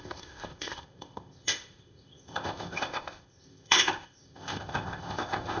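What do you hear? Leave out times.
A metal fork clinking and scraping against a saucepan while biscuits are turned over in warm jam syrup: irregular light taps.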